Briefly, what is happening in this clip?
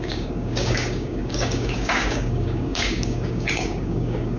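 Close eating sounds of pepperoni pizza being chewed: soft, wet mouth clicks and smacks at an irregular pace.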